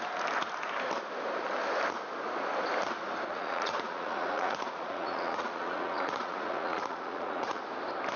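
Basketball being dribbled on a hardwood court, with sharp bounces about once a second over the steady murmur of a crowd in an arena.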